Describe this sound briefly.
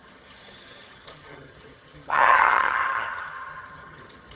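Kendo match: bamboo shinai tapping and clacking against each other, with footwork on a wooden floor, as a scattering of sharp clicks.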